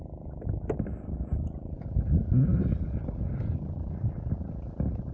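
Motorised fishing boat's engine running steadily under way, with a few faint muffled voices about two to three seconds in.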